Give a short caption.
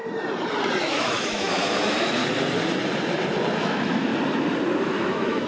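Jet noise from Blue Angels F/A-18 Hornets flying overhead, loud with a sweeping shift in tone as a jet passes.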